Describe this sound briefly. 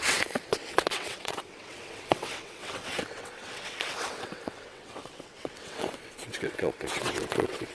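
Slow, irregular footsteps in fresh snow on a forest floor, with scattered small clicks and rustles.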